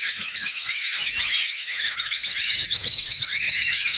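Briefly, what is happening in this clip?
A colony of cockatiels chattering and calling without a break, a dense, loud mass of high-pitched chirps and squawks overlapping one another.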